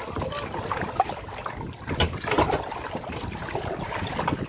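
Water lapping and splashing against a plastic sit-on-top kayak's hull as it is paddled, with scattered irregular splashes.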